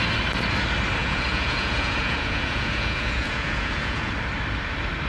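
Long freight train's wagons rumbling along the rails as it moves away, the sound slowly fading. A single sharp click about half a second in.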